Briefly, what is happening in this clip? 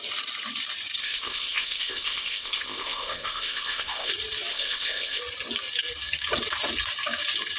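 Drumstick pieces and other cut vegetables sizzling in hot oil in a large pot, a steady high hiss, with scattered knocks and rustles as onions, carrot, chillies and greens are tipped in and settle.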